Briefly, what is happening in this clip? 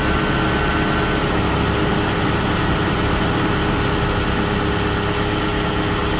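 Steady hum of an idling car engine.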